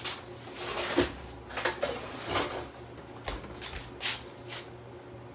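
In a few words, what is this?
kitchen handling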